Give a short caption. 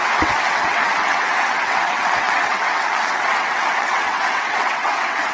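Audience applauding.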